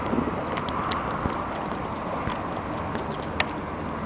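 A person drinking tap water from a bottle, with small clicks and swallowing sounds over a steady faint hiss, and one sharper click near the end.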